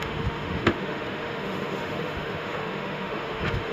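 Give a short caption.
Steady mechanical hum and hiss, with a few short light clicks.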